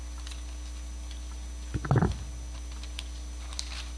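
Steady low electrical hum from the chamber's microphone system, broken about two seconds in by one short, loud thump of handling noise at a desk microphone, with a few faint clicks around it.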